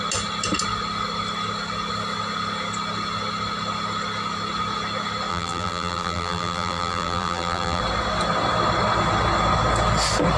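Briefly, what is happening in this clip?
A steady electrical hum.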